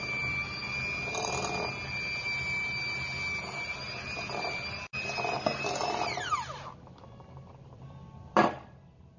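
Electric hand mixer running on its lowest speed, a steady whine as its beaters mix flour into egg-and-sugar batter in a glass bowl. The motor winds down and stops about six and a half seconds in, and a single sharp knock follows shortly after.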